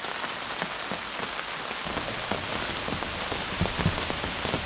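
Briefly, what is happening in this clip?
Heavy rain pouring steadily as a dense hiss.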